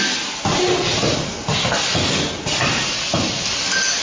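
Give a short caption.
Semi-automatic bag-on-valve aerosol filling line running: repeated loud hisses of compressed air from its pneumatic heads, each starting suddenly, with knocks in between.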